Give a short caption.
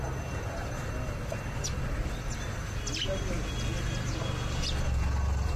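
House sparrows chirping faintly, short scattered chirps over a low background rumble.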